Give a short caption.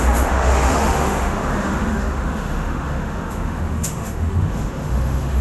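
City street traffic.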